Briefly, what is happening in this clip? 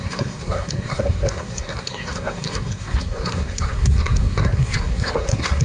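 Golden retriever's low animal noises, with many short clicks scattered through.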